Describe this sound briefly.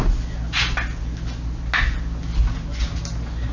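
Steady low electrical hum with a few scattered faint clicks and knocks.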